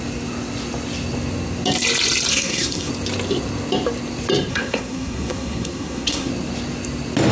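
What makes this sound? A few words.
pouring water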